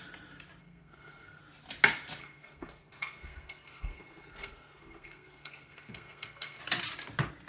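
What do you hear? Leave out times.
Small clicks and knocks of a multimeter and its test probes being handled and set down on a hard stone worktop.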